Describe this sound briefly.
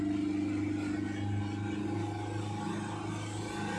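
Motorboat engine running steadily at speed while towing, with water rushing and splashing in the wake.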